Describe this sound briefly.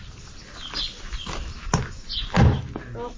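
A large knife chopping through a goat carcass's ribs on a wooden block: a series of sharp, heavy chops.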